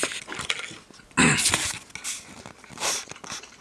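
Camera being handled: a run of clicks, knocks and rustling in short bursts, the loudest about one and a half seconds in.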